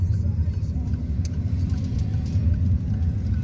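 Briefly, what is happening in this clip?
Steady low rumble of engine and road noise heard from inside a moving vehicle.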